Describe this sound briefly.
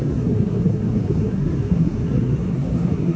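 Boeing 737-800's CFM56-7B turbofan engines heard from inside the cabin, spooling up to takeoff power.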